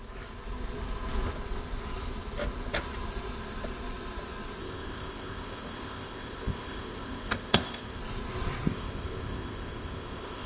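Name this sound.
trim clips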